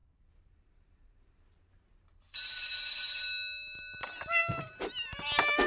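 A sudden bright bell-like ring, then a quick string of domestic cat meows that bend up and down in pitch.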